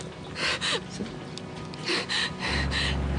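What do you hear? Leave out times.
A woman's sharp, upset breaths and gasps, close to crying, repeated several times.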